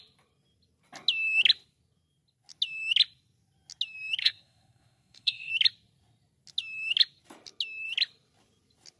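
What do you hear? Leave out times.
Ashy tailorbird (prenjak) calling over and over.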